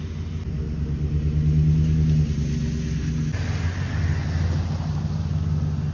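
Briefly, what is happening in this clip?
Full-size cargo van's engine running at low speed as the van turns around and creeps along a muddy dirt track, in several short segments that change abruptly.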